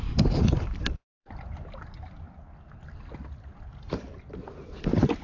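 Close rustling and knocking from a body-worn camera being handled, cut off abruptly about one and a half seconds in. Then a quieter steady hiss of wind, with a couple of louder bumps near the end as the camera is moved.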